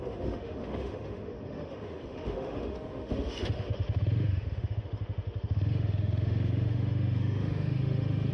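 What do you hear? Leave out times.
Motorcycle engine running as the bike is ridden.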